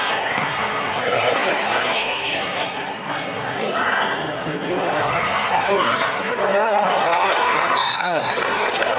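Indoor volleyball rally: the ball is struck by hands and hits the floor with sharp smacks, over players and spectators calling out and shouting, echoing in a large gym.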